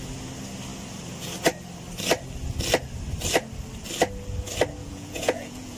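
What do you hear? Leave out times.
Chef's knife slicing through an onion onto a wooden cutting board.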